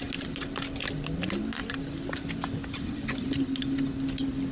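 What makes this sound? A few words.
clicks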